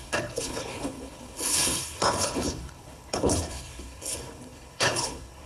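Spoon stirring chicken and potato chunks in a stainless steel wok, scraping along the pan with four sharp knocks against the metal.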